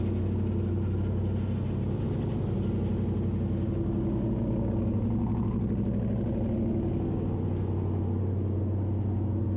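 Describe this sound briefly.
Tube-chassis race car's engine running at a steady idle.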